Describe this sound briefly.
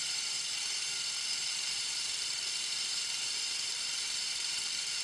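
Several wind-up vibrating alarm bells ringing under water. The strikers keep up a continuous ring with many high overtones, steady throughout without letting up.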